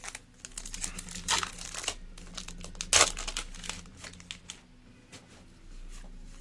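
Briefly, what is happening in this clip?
A 2023 Topps Heritage High Number trading-card pack wrapper is torn open, with crinkling.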